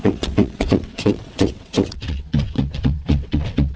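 Wooden digging sticks striking and chipping into hard-packed earth, a rapid uneven run of dull thuds, about three or four a second, from two men working at once.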